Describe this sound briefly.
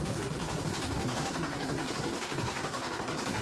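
Exhaust of a BR Standard Class 7 'Britannia' Pacific two-cylinder steam locomotive beating hard and fast as it climbs a steep bank with a nine-coach train, heard from an open coach window with the rush of wind and wheels.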